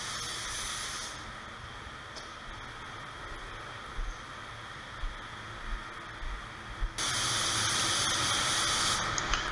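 Paint spray gun hissing as it lays base coat, the trigger released about one and a half seconds in and pulled again for another pass near the end. A few short low knocks come in the pause between the passes.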